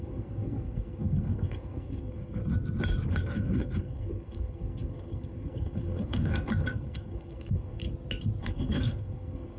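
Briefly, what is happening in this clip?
Steel knife and fork cutting a pan-fried chop on a ceramic plate: scraping and clinking against the plate in several short bursts. A faint steady hum sits underneath.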